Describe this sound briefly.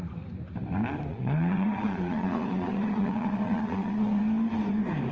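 Lada saloon's four-cylinder engine revving hard and dropping back again and again as the car is driven through tight turns, rising and falling in pitch many times, with tyres squealing in places.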